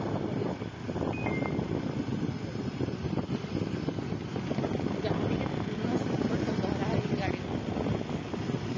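Wind buffeting the microphone on a moving motorcycle or scooter, a dense, steady rush mixed with the two-wheeler's engine and road noise.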